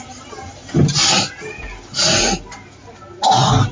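A person coughing: three short, harsh coughs about a second apart, the last the loudest.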